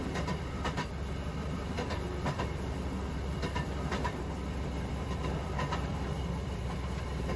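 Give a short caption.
Rail speeder running along jointed track: a steady, loud low engine drone.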